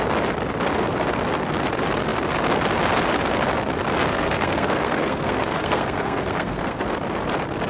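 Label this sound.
wind noise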